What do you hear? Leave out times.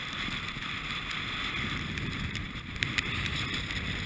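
Water sloshing and splashing with wind buffeting the microphone.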